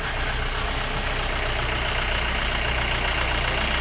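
A vehicle's engine running with a steady low rumble, heard from inside the cabin.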